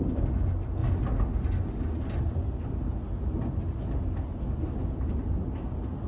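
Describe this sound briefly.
Salt-mine hoist cage travelling down the shaft: a steady low rumble with scattered faint clicks and rattles.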